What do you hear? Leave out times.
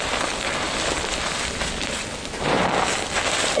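Hands crushing blocks of gym chalk.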